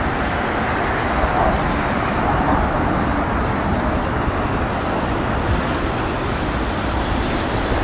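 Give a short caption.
Steady downtown street ambience.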